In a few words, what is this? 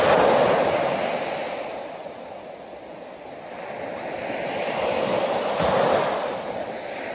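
ocean waves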